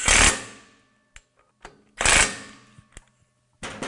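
Cordless power tool buzzing bolts down through a PTO into the back of a crankshaft. It runs in two short bursts, one at the start and one a little past two seconds in, with faint clicks of handling between them. The bolts are being snugged in a criss-cross pattern, not yet torqued.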